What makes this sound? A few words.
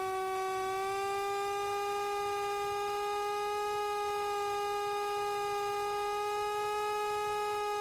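aircraft engine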